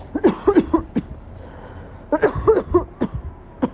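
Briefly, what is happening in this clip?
A woman coughing in two short bouts of about three coughs each, with a sharp breath in before each bout.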